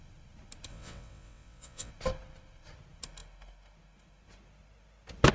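A few faint computer mouse clicks over low room tone, with one louder sharp click or knock near the end.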